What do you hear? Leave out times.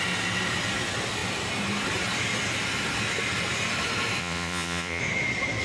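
Steady industrial shop-floor noise: an even hiss with a faint high whine.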